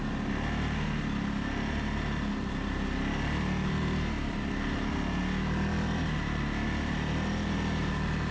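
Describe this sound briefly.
ATV engine running under way.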